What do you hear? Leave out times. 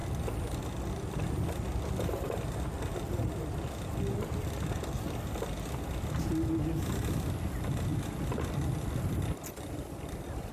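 Bicycle being ridden along a concrete path.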